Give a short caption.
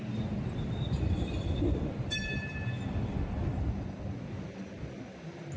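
Hong Kong light rail vehicle running slowly through the depot: a steady low rumble.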